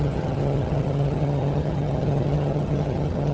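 The 4-litre 12H-T turbo diesel six of a 1988 Toyota Land Cruiser HJ61, heard from inside the cab, running steadily at cruising speed with road and tyre noise.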